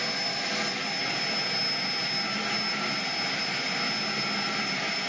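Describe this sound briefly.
1950s Budworth jet engine running.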